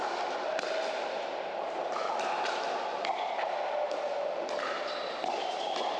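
Pickleball paddles hitting the hollow plastic ball in a rally: a string of sharp pocks at irregular intervals, over the steady din of a large indoor hall.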